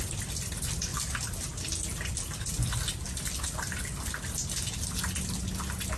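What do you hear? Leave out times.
Meltwater from thawing ice dripping off the eaves and ice-coated trees: a dense, irregular patter of many separate drips over a low steady background noise.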